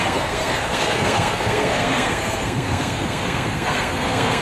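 Indian Railways sleeper coach running at speed, heard from inside the compartment: a steady rumble with rushing air noise.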